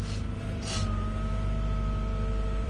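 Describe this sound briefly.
Volvo EWR150E wheeled excavator's diesel engine running steadily under working load, with a whine that wavers slightly in pitch. A few sharp knocks sound over it.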